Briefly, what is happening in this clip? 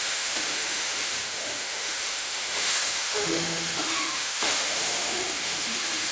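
Chopped onion, garlic, peppers and tomato sizzling quietly in oil in a pan over a gas flame, stirred with a wooden spoon that knocks and scrapes the pan now and then.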